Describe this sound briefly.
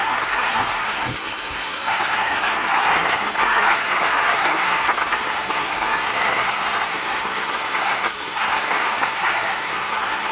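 Steady rushing background noise with no speech, swelling and easing slightly in level, with a few faint low knocks.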